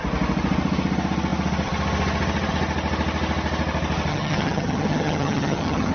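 Off-road mud mower's engine running steadily with a fast pulsing beat, just after starting. It is fed by a newly fitted 26 mm Mikuni slide carburetor with a cold air intake.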